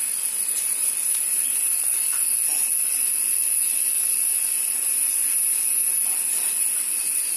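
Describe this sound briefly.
Steady high-pitched insect drone.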